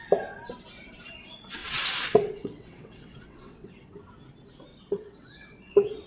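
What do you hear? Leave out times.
Short taps and strokes of a marker on a whiteboard as words are written, with small birds chirping.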